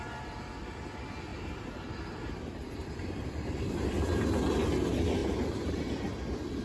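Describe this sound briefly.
Mixed freight train's cars rolling past at speed close by.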